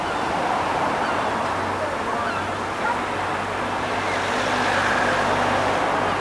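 Seafront ambience: faint gull calls now and then over a low, steady hum of road traffic.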